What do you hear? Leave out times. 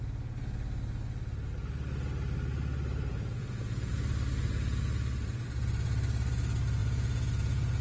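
A small motorboat's engine running steadily while the boat is under way, heard from on board. The sound is a loud low drone.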